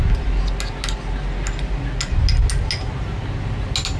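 Steel spoon clinking and scraping against a glass mixing bowl while stirring damp roasted semolina, a run of irregular sharp clinks over a low rumble of handling.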